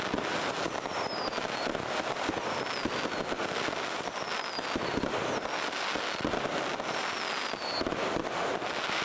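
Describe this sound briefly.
Consumer aerial firework cakes firing a continuous barrage of bursts, with dense crackling and bangs.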